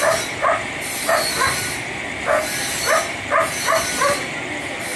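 An animal's short calls, repeated irregularly about twice a second, over a steady background hiss.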